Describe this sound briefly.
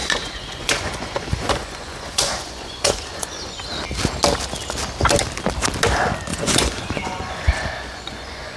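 Hatchet chopping branches off a wooden pole.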